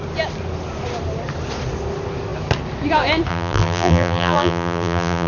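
A beach volleyball struck twice about a second apart, each a sharp smack: a serve, then the receiving player's forearm pass, which is louder. Short high calls from the players follow each hit.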